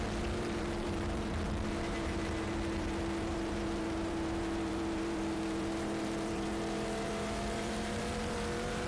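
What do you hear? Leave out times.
Stock car's V8 engine running hard at speed, heard from inside the cabin with wind and road noise, so loud that the recording is at the top of its range.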